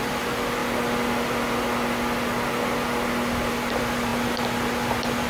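Steady electrical hum with about four faint, light clicks as the cross-slide crank on a lathe saddle is handled.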